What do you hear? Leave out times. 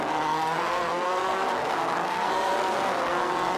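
Honda two-stroke shifter kart engine heard onboard under hard acceleration.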